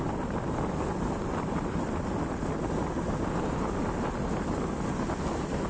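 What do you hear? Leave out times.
Steady wind rushing over the microphone of a moving motorcycle, with the bike's engine and tyres running underneath at a constant speed.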